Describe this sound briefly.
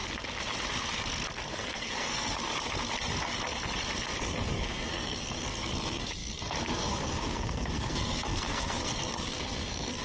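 Mountain bike riding fast down a rough dirt singletrack: wind buffeting the microphone as a heavy rumble, with tyres crunching over dirt and rocks and many short knocks and rattles from the bike.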